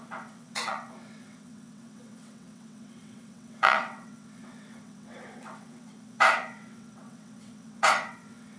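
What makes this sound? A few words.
breathing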